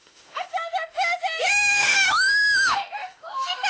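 Children shrieking with excitement: high-pitched excited cries start about half a second in, then two long, very high screams in the middle, the second higher than the first.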